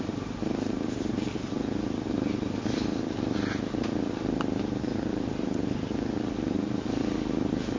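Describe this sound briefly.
A black-and-white kitten purring loud and steady without a break.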